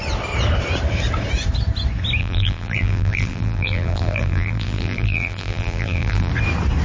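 Birds chirping faintly: a string of short, high chirps a few at a time over several seconds, over a low steady rumble.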